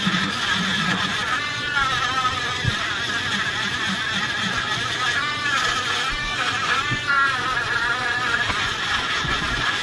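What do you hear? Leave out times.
Culiau Customizer cordless engraving pen running in a high buzzing whine, its pitch wavering as the bit cuts small window openings through clay.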